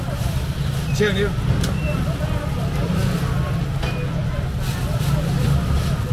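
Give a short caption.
Background chatter of a busy market crowd over a steady low rumble, with a few scattered clicks.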